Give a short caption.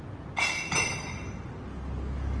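Iron weight plates clanking against each other and a steel gym machine as they are handled.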